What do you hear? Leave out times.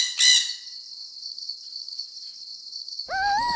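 Bird calls over a steady high-pitched insect drone.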